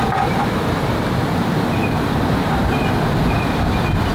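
Outdoor ambience: a steady hum of distant traffic, with a few faint short bird chirps.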